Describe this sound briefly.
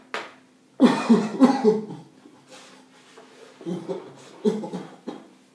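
A man coughing after drawing smoke from a bong.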